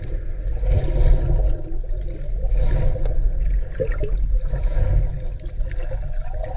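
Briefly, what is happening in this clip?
Muffled water sloshing and bubbling picked up by a camera underwater, mostly a low rumble with scattered crackles.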